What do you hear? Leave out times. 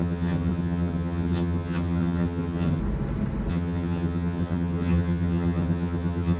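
A steady low hum runs throughout, under scattered small clicks and smacks of someone eating rice by hand and chewing.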